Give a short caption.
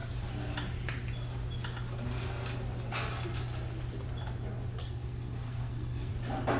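Hushed hall ambience while an audience and a children's choir wait: a steady low hum under scattered small knocks, clicks and rustles.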